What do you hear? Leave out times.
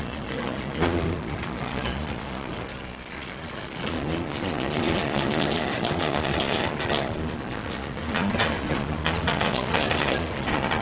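Open-top gondola wagons of a freight train rolling past: a steady rumble of wheels on rail, with repeated clicks and clanks as the wheelsets cross the rail joints.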